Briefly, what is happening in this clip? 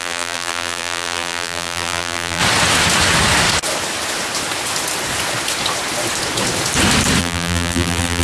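Steady rain falling on muddy puddles, wet earth and clay roof tiles, with water dripping off the tiles.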